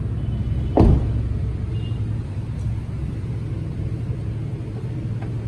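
A car door of a Honda Amaze slamming shut once, about a second in, over a steady low hum.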